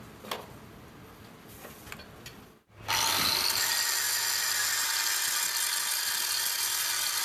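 A few light clicks in a quiet workshop, then, about three seconds in, an angle grinder with a flap disc starts grinding the welded area around the hub of a tractor wheel centre plate turning in a lathe. It is a steady high whine with a low hum under it.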